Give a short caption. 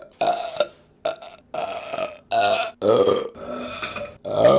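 A woman burping loudly over and over, many burps in quick succession with abrupt breaks between them, most short and a few long and drawn out.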